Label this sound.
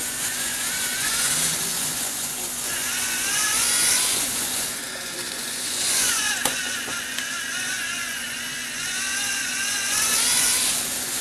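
toy motor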